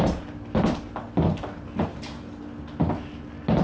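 Stuart Weitzman high-heeled pumps striking a wooden floor in walking steps: sharp heel clacks, about two to three a second and unevenly spaced.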